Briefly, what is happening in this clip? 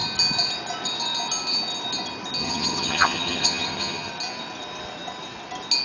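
Many goat bells from a grazing herd, clinking and ringing continuously at several pitches.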